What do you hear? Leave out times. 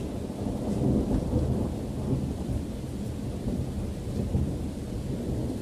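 Thunder.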